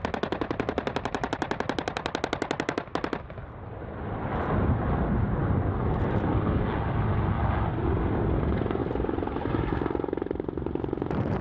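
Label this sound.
helicopter cannon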